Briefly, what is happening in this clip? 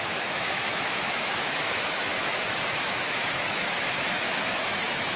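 Waterfall in high, muddy flow: water rushing and splashing down a rocky cascade in a steady, even rush that never changes.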